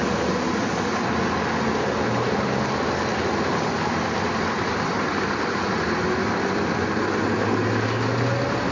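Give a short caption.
Scania 164 V8 timber lorry diesels running at idle, with a few knocks.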